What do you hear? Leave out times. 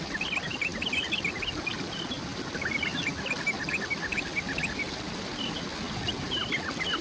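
Steady rush of falling water from a waterfall, with birds calling over it throughout in quick series of short, repeated notes.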